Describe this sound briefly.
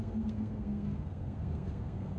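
Steady low rumble of vehicle engines on a city street, with a constant low hum running under it.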